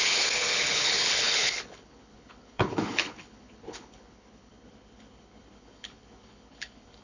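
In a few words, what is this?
cordless drill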